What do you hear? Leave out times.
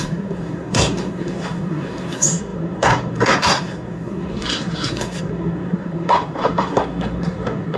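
Irregular sharp clicks and knocks of metal camera-support hardware being handled: quick-release plates and clamps snapping onto and off tripod heads, and parts being set down, over a low steady hum.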